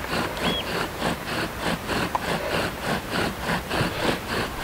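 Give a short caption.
Bow drill being worked for a friction-fire ember.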